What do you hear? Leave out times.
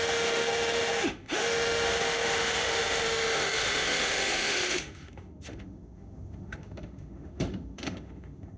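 Milwaukee M18 12-tonne battery hydraulic cable crimper running its motor and pump as it crimps a lug onto a cable.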